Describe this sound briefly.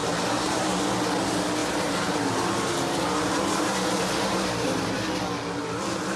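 A pack of 410 winged sprint cars' methanol-burning V8 engines running together around a dirt oval. It is a loud, continuous blend of engine notes that waver up and down in pitch as the cars pass and get on and off the throttle.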